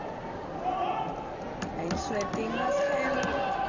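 A series of sharp slaps of bare feet striking foam taekwondo competition mats as the fighters bounce and step, over voices in a large hall.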